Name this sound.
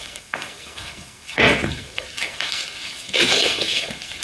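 shoe tapping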